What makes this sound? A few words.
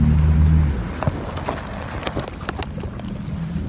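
jet ski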